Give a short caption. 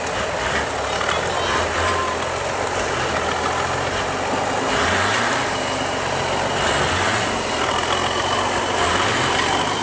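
Off-road 4x4 engine revving up and down again and again while crawling over rocks in a gully, the pitch rising and falling with each push of throttle. People talk in the background.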